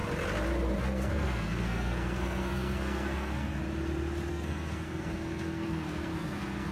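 Highway traffic: a passing motor vehicle's engine drone swells about half a second in and holds for several seconds, over a steady low throbbing.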